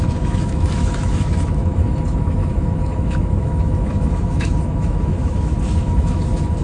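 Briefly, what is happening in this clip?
Steady low rumble of a car idling, heard from inside the cabin, with a faint steady hum over it and a few faint ticks.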